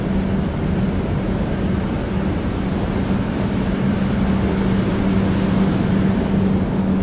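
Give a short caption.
Railway station ambience: the steady rumble and noise of a busy station, with a constant low hum.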